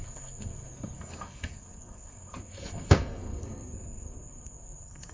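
Knocks and thumps on the dock deck as a big catfish is lifted in with lip grippers and set down, with one loud sharp thump about three seconds in.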